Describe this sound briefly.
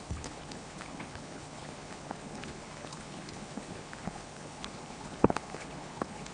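Light rain pattering: many scattered raindrop ticks over a faint steady hiss.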